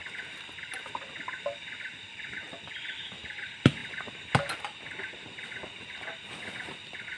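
Insects chirping in a steady, fast-pulsing chorus, with two sharp clicks a little over half a second apart about four seconds in.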